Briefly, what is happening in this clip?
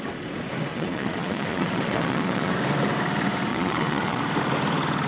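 Queensland Railways C17-class steam locomotive 974 on the move.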